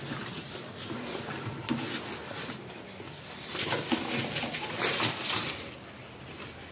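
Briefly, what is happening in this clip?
Rose-ringed parakeet flapping its wings and shuffling about.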